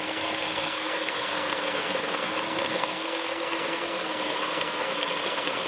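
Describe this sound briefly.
WORX WG305 14-inch corded electric chainsaw running under load as it cuts through a log, its motor pitch sagging slightly at times.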